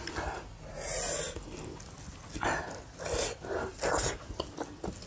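Close-up eating sounds: fingers mixing rice and curry on metal plates, and a mouthful being eaten, with scattered short sharp clicks.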